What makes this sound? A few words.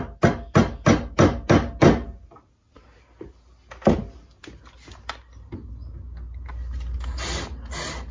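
drill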